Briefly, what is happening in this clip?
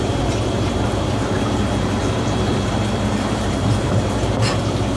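Steady mechanical hum with a thin high whine, over scattered light clicks and taps of a kitchen knife against a plastic cutting board while a pufferfish is gutted.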